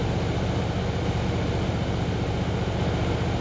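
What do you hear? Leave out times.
Airboat's engine and propeller running steadily.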